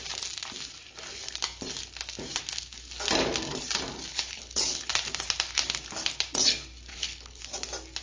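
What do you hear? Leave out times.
A slotted metal spatula stirring dry-roasting curry leaves and dried red chillies in a little ghee in a metal kadai. The leaves crinkle and rustle, and the spatula scrapes and clinks on the pan in irregular strokes.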